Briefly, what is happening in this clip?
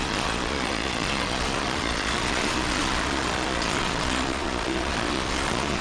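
Autorack freight cars rolling past at about 50 mph: a steady, loud noise of steel wheels on the rails, with occasional clicks as the wheels cross rail joints.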